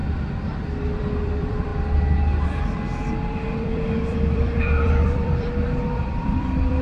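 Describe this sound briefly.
Citadis 302 electric tram running along its line, heard from the driver's cab: a steady low rumble of wheels on rail, with the traction motors' whine gliding slowly up and down in pitch.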